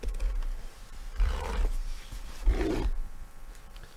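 Utility knife slitting the packing tape along a cardboard box's seam, with the box handled and bumped; there are two longer scraping rasps, about one and a half seconds in and again near three seconds.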